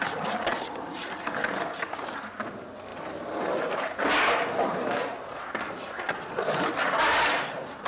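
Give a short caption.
Skateboard wheels rolling and carving across the concrete of an empty swimming pool, a continuous rumble with three louder surges as the board runs up and across the walls.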